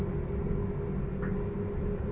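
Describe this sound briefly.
Stadler RABe 515 'Mutz' electric multiple unit running along the line, heard from inside the driver's cab.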